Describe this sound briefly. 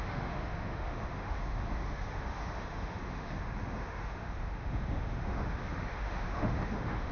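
Steady outdoor noise: wind on the microphone over a low hum of vehicles or traffic, with faint indistinct voices at times.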